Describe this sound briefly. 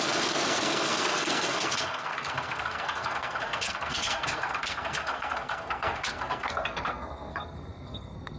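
Douglas A-26B's Pratt & Whitney R-2800 radial engine running steadily at close range.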